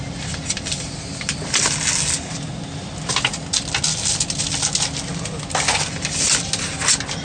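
Papers and a plastic document sleeve being handled and leafed through: scattered rustles and small clicks, the sharpest about six and a half seconds in, over a steady low hum.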